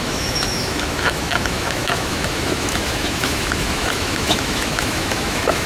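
Leafy twigs rustling and snapping in light, irregular ticks as a baby monkey climbs and grabs at them, over a steady outdoor hiss. A brief high chirp comes about half a second in.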